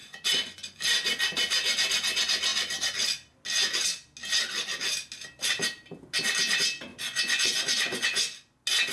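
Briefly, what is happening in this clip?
Hand file rasping across the hard cooling fins of a 1942 Harley-Davidson XA flathead cylinder, knocking down the sharp cast edges.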